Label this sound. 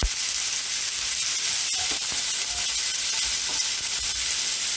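frying food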